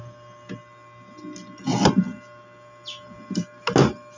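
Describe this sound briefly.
Handling noise from a speaker's amplifier board and its wiring being moved against the cabinet's metal panel: a few scattered knocks and clatters.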